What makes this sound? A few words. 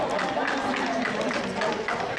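voices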